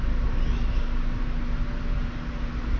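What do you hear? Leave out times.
Steady room noise: an even hiss with a constant low hum underneath.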